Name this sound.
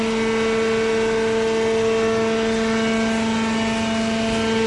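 hydraulic baler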